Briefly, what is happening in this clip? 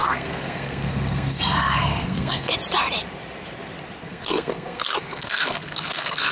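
Someone biting and chewing crunchy food close to the microphone.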